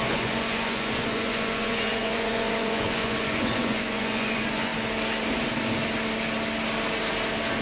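Horizontal hydraulic carton baler and its feed conveyor running: a steady machine hum at one constant pitch over a dense whirring noise.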